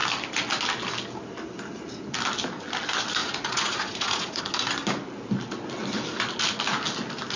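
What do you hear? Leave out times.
Plastic lattice ball cat toy on a wand wire, rattling and clattering in quick bursts of clicks as kittens bat at it and it skitters over the floor and rug.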